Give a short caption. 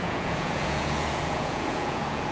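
City street traffic: a steady wash of road noise as vehicles pass.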